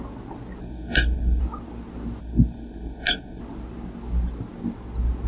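Computer mouse button clicking: three sharp clicks about two seconds apart, with a fainter one between the first two, then a brief low sound near the end.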